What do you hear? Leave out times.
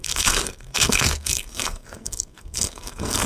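Dry soap cubes crushed between the fingers, crunching and crumbling in clusters of crisp crackles.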